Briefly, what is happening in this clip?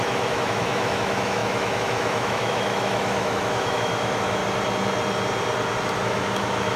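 Vacuum cleaner with a brush nozzle running steadily, a constant whirring motor noise with a steady high whine.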